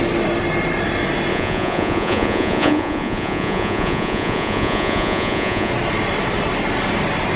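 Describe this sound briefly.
Jet airliner's engines running steadily as it taxis, a continuous rush with a held low hum and a faint high whine.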